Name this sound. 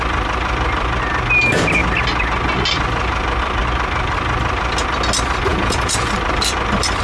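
tractor engine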